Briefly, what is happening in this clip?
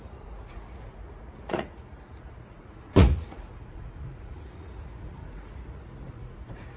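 Tesla Model Y front door, fitted with an aftermarket soft-close latch, being opened and closed over and over: a series of sharp clunks at irregular intervals, with brief electric motor whirs between them as the frameless window glass drops and rises.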